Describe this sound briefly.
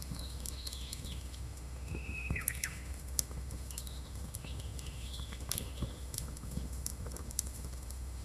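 Thin split firewood burning in a small stainless steel folding fire grill, crackling quietly with sharp irregular snaps. A bird gives a few short whistled calls in the background.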